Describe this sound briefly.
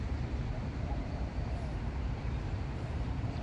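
Steady low rumble of road traffic in a city, with no single vehicle standing out.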